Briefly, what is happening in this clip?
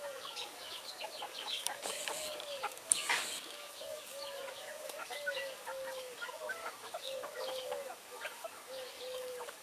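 Light Brahma chickens clucking: a steady run of short, low, arched clucks, with high chirps scattered throughout.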